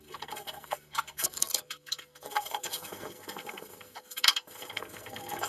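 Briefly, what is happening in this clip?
Cloth rubbing wood colour into a slatted wooden hatch top.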